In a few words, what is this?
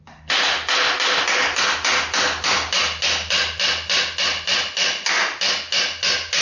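hammer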